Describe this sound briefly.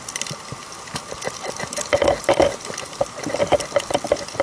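Water sound recorded underwater: bubbling and sloshing water with a dense crackle of many small clicks.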